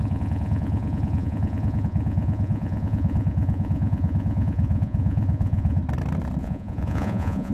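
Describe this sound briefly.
Harley-Davidson Fat Bob V-twin running through an MTC aftermarket two-into-one exhaust.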